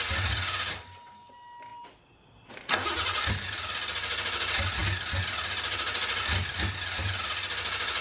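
BMW M30B35 straight-six on individual throttle bodies being cranked by its starter on a first start attempt, firing unevenly without catching. It cranks for about a second and a half, stops, then cranks again from about two and a half seconds in and keeps going.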